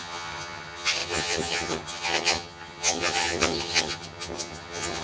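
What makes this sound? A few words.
lawnmower engine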